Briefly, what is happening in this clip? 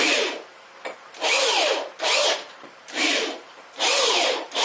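Electric hand drill working into the plywood back of a wooden frame.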